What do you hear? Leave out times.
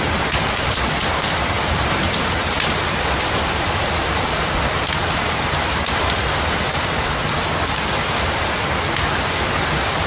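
Layered night ambience of rain hissing, a campfire crackling with scattered sharp pops, and a steady high cricket trill.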